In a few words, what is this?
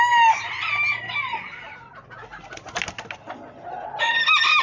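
chicken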